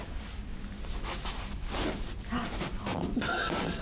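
Hands gripping and working a patient's ankle and lower leg: soft rustling with a few scattered light clicks, and a short breathy laugh near the end.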